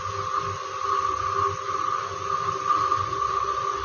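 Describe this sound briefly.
Bassaru (vegetable sambar) at a rolling boil in an open aluminium pressure-cooker pot: a churning, bubbling rumble with a steady high tone over it.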